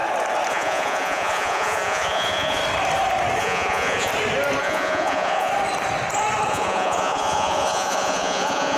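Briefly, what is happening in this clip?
A handball bouncing and being thrown on a sports hall's hard floor during open play, with players' shouts mixed in.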